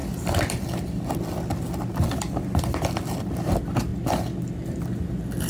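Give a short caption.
A plastic snack bag crinkling and rustling as a hand reaches into it, with crunchy chewing of snacks.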